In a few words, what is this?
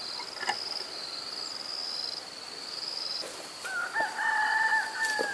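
rooster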